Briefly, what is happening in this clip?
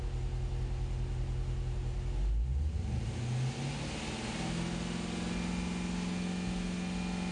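A car engine running low.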